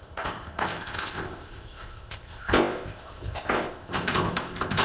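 Scattered metal knocks and clunks as the old radiator is unbolted and worked loose from the truck's radiator support with hand tools. They come at uneven intervals, the loudest about two and a half seconds in.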